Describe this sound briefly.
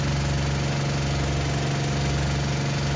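Alexander Dennis Enviro200 bus's diesel engine idling while the bus stands still, heard inside the saloon.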